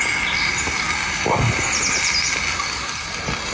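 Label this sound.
campfire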